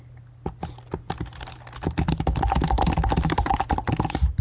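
Typing on a computer keyboard: a few scattered keystrokes at first, then a fast run of typing from about two seconds in that stops shortly before the end.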